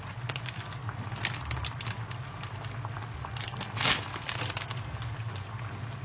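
Plastic instant-ramen packet crinkling as it is handled and torn open, with the loudest rustle about three and a half seconds in.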